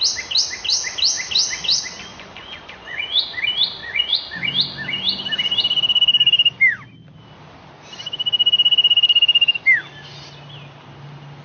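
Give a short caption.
Bird calling.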